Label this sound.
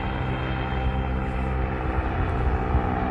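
paramotor engine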